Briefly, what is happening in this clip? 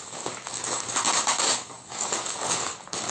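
Clear plastic clothing packaging crinkling and crackling as a folded garment is unwrapped and pulled out by hand.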